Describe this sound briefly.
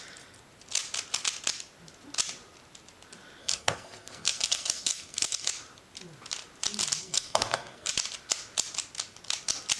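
QiYi Thunderclap v1 3x3 speedcube being turned fast one-handed.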